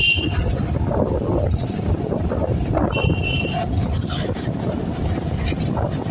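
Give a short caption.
Steady wind rush and road and engine noise from a moving vehicle, open to the air, travelling along a highway.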